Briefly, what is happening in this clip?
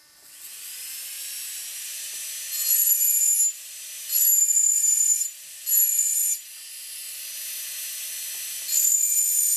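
Hand-held rotary engraving tool with a small burr grinding into a glass flute in stop-start bursts of high-pitched scratching.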